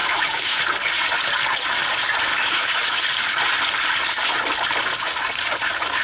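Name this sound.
frying eggs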